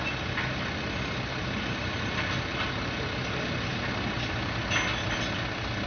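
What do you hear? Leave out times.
Volvo FH16 heavy truck's diesel engine idling steadily, with a few scattered clicks and knocks over the rumble.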